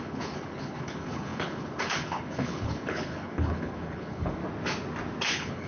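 Scattered soft clicks and knocks with a few dull thumps and two brief swishes, from a baby safety gate and a door being opened and shut.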